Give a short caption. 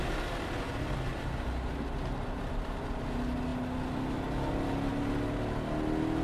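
Chevrolet Corvette C7 Grand Sport's 6.2-litre LT1 V8 heard from inside the cabin, accelerating out onto the track.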